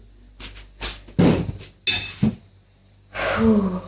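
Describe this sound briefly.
Knocks, thumps and rustling handling noise as someone walks across a tiled floor holding a phone camera.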